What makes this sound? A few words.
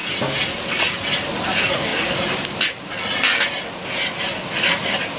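frying food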